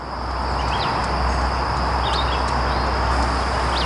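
Outdoor pond ambience: a steady low hum and a thin steady high whine, with three or four short, high, pitch-bending chirps spaced about a second apart.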